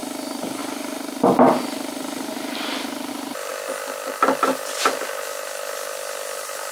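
A metal oil tin is set down on a wooden workbench with one sharp knock, and a few lighter knocks and clicks follow as the oiled board is handled. A steady low hum runs underneath and shifts higher a little past halfway.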